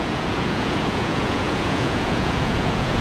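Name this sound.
ocean surf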